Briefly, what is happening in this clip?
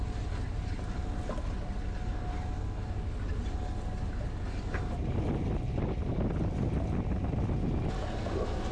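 A powered net hauler and the boat's engine running steadily as a fishing net is hauled aboard, with a low rumble, a steady whine and water splashing off the net.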